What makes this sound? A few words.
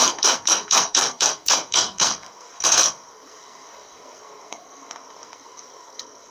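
pin punch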